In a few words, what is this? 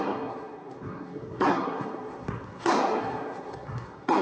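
tennis ball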